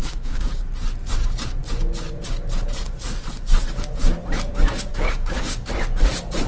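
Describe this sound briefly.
Paintbrush stroking acrylic paint onto a canvas in quick, repeated scratchy strokes.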